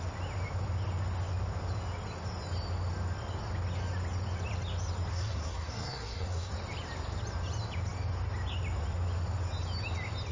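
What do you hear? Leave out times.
Outdoor ambience of insects trilling in a steady high tone with a regular pulsing, scattered short bird chirps, and a low steady hum underneath.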